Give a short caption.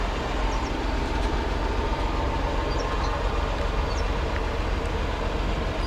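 Suzuki Carry kei truck's small three-cylinder engine idling steadily, heard from inside the cab as an even low rumble.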